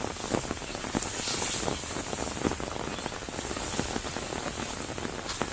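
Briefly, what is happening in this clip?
Light rain pattering on an umbrella.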